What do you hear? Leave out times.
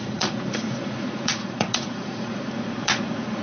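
Wood fire in a wood-burning stove crackling.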